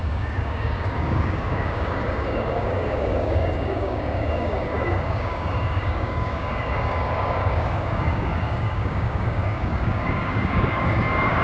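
Jet airliner engines: a steady low rumble with a thin whine on top, growing louder toward the end as the whine brightens.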